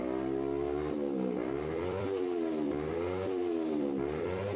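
Kawasaki Ninja 250 twin-cylinder engine revved high through an aftermarket stainless-steel slip-on silencer. The throttle is blipped repeatedly, so the exhaust note rises and falls about four times.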